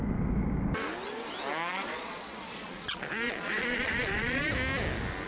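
Motorcycle traffic heard from a moving motorcycle: a muffled low engine-and-wind rumble that changes abruptly about half a second in, then motorcycle engines revving, rising and falling in pitch, with a single sharp click midway.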